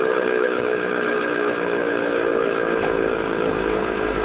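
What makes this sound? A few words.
siren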